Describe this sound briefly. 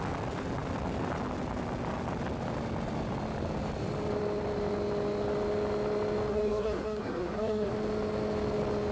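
2009 Kawasaki ZX-6R's inline-four engine running at high revs under heavy wind rush.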